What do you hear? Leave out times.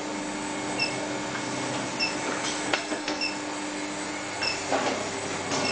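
Small induction heating machine running while a steel bar heats red-hot in its coil: a steady high whine over a steady lower hum.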